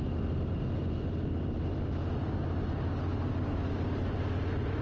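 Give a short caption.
Harley-Davidson V-twin motorcycle cruising at steady road speed: an even low engine hum under a constant rush of wind and road noise.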